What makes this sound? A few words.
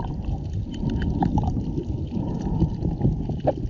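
water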